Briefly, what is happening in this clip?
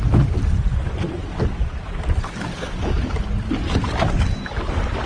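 Wind buffeting the microphone, a steady low rumble, with small waves slapping irregularly against the hull of a drifting boat on open water.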